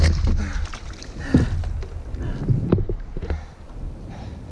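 Wind buffeting the microphone, with irregular knocks and handling noises as a freshly netted lingcod is lifted from the landing net onto a plastic fishing kayak.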